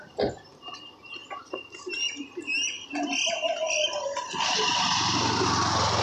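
Birds chirping, then a motorcycle passing on the road, its engine and tyre noise swelling from about four and a half seconds in and loudest near the end.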